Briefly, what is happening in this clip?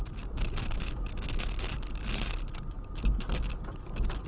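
Suzuki Grand Vitara driving over a rough gravel track, heard from inside the cabin: a steady low rumble with the body and loose items rattling and clicking over the bumps.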